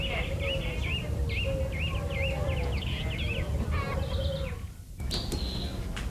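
Birds chirping: a repeated series of short rising-and-falling calls, about two or three a second, over a steady low hum, stopping suddenly about five seconds in.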